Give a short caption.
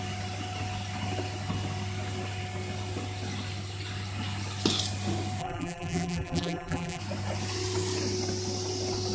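Wet-spray cellulose insulation rig running: a steady hissing rush of air-blown cellulose and water mist from the spray nozzle over the steady low hum of the blowing machine.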